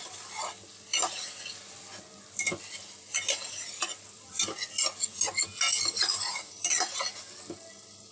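Metal spatula scraping and clinking against a metal frying pan as sauce-glazed chicken drumsticks are stirred, in irregular strokes that come thicker in the second half. A faint sizzle of the sauce cooking down runs underneath.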